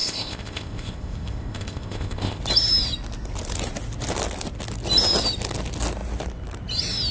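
Gull giving four short, high, thin calls with a falling pitch, about two seconds apart, among scattered light clicks and rustles.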